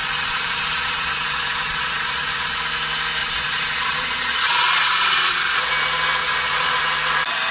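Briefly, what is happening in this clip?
Small bench belt sander running steadily.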